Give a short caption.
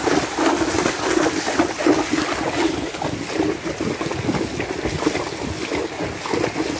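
Hooves of a palomino mare and a paint horse splashing as they walk through shallow flood water, an irregular run of splashes and sloshing.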